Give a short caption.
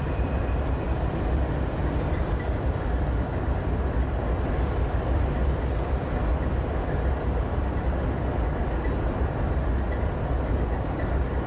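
Diesel-electric freight locomotives running as they move slowly along the track, a steady low engine rumble.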